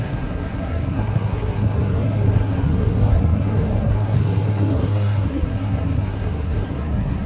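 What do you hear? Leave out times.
Inside a moving city bus.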